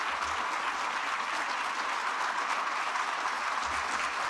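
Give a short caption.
Audience applauding in a long, even round of clapping that holds steady throughout.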